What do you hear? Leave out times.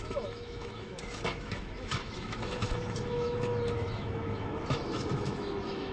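A few sharp knocks.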